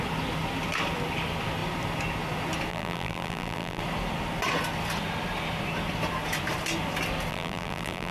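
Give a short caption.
Steel wire-mesh skimmer clinking against a steel kadhai and bowl: a few sharp metal clinks.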